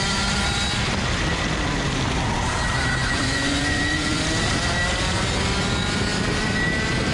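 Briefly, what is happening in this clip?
Racing kart's 125cc two-stroke TaG engine heard onboard, its pitch rising and falling as it revs up along the straights and drops off into the corners.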